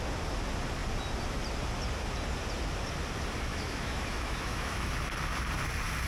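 Wind buffeting the microphone over the steady rush of water pouring over a river weir.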